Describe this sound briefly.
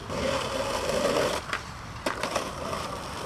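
Skateboard wheels rolling on concrete and asphalt, with sharp clacks of the board hitting the ground and the trucks grinding a concrete ledge.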